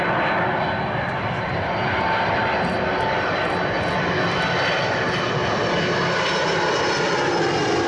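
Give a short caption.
Airbus A310 twin-jet on short final passing low overhead, its engines a loud steady rush with whining tones whose pitch sweeps down and back up as it goes over.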